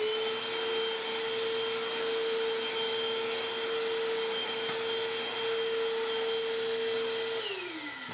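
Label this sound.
vacuum cleaner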